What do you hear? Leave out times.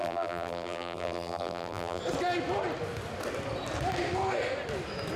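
Basketballs bouncing on a hardwood gym floor, many short sharp thuds, with players' voices and shouts echoing in a large gym hall.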